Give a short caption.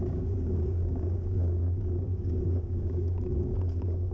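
Wind rumbling over an action camera's microphone while riding a road bike: a loud, steady, low rumble with a few faint clicks scattered through it.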